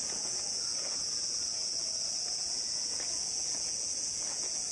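Cicadas singing in the park trees: a loud, steady high-pitched chorus that does not let up, with faint crowd chatter underneath.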